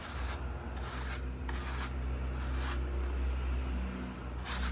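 Paintbrush strokes of sealer over a textured lampshade: a run of short, faint swishes about once a second, over a low steady hum.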